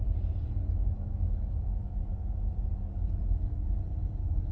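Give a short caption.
Steady low rumble inside a minivan's cabin, with the engine running.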